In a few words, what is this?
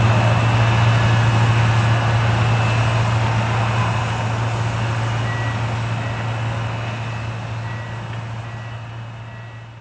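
combine harvester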